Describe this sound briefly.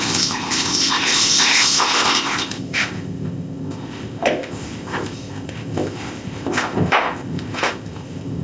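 Knocks and clatter of a large painted cabinet carcass being handled and shifted on sawhorses.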